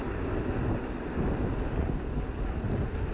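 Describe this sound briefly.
Steady wind rush on a body-worn action camera's microphone and road noise while riding an ONYX RCR electric moped along a paved path, with a few light ticks.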